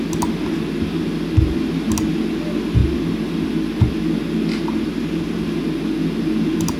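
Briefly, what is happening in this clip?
A few faint computer mouse clicks over a steady low room hum, with several soft low thumps.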